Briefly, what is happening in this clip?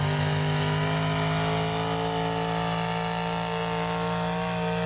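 Pulling tractor's engine running hard under load as it drags a weight-transfer sled down the track.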